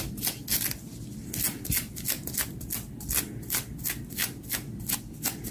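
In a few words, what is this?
brush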